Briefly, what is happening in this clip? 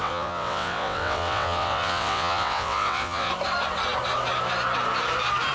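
White laying hens clucking, over the rustling hiss of dry husk bedding poured out of a woven plastic sack.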